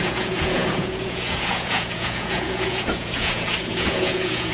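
Plastic-gloved hands squishing and rubbing seasoned raw chicken drumsticks in a stainless steel bowl: soft, irregular wet rustling over a faint steady hum.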